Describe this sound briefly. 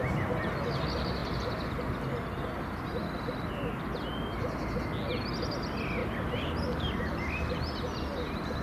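Small birds chirping and singing in short, scattered calls over a steady low background hum.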